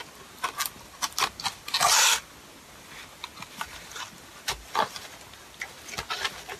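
Ribbon being threaded and pulled through holes in a paper card: light paper rustles and small taps, with one louder swish of ribbon sliding through about two seconds in.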